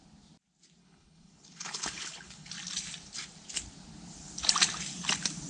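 Irregular splashing and sloshing in the shallow margin of a lake, starting about one and a half seconds in after a short drop to silence and growing busier toward the end, as a hooked tench is brought to the landing net.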